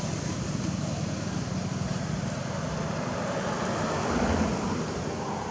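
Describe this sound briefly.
A motor vehicle's engine running close by.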